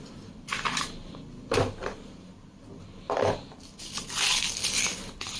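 Handling sounds from an Umarex Beretta M9A3 CO2 air pistol: a few sharp plastic-and-metal clicks and knocks as its magazine is released and pulled from the grip. Then a rustling clatter near the end as a plastic bottle of steel BBs is picked up and handled.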